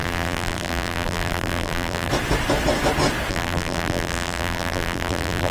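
Pen tip scratching faintly on paper in short quick inking strokes, busiest about two and a half seconds in.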